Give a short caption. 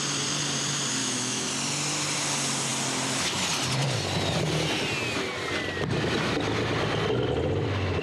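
Light super stock pulling tractor's turbocharged diesel engine under full power on a pull.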